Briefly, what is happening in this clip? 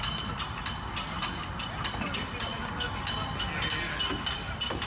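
Light, irregular clicks and taps over a low rumble of wind on the microphone.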